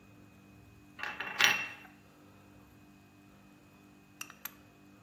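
Steel spoon clinking against small glass bowls while ground powder is spooned from one bowl into another. A few light taps, the loudest about one and a half seconds in with a brief ring, and two quick taps near the end.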